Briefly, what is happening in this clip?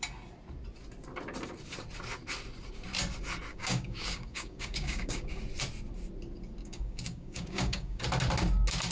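Brother Deluxe 800T portable manual typewriter from 1975, being typed on. First come scattered clicks and knocks.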